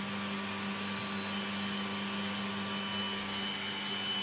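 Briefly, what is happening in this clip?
Super NOVA apparatus running: the steady hum of its electric motor and fan, with a low drone and several higher whines held at one pitch.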